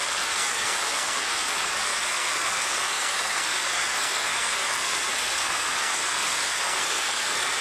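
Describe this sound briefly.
Heavy rain falling as a constant, even hiss, mixed with the rush of a flooded stream in spate.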